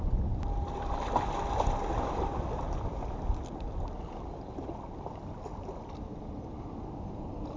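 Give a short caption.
Small waves washing steadily against the rocks of a jetty, with a few faint clicks from handling the fishing line.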